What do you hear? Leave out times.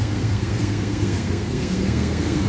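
Electric hair clipper running with a steady low buzz.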